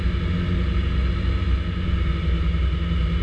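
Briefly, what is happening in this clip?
Vespa GTS 300 ie scooter's single-cylinder engine running under way at a fairly steady speed, its pitch drifting gently up and down with the throttle.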